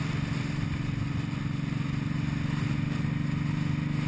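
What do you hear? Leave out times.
Cruiser motorcycle engine running steadily under way.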